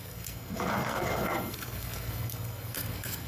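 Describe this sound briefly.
Metal tongs and a metal bowl clicking and scraping against a stainless pan of simmering tomato sauce with clams.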